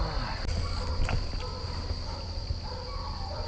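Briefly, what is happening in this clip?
A steady, high-pitched insect chorus over a low hum.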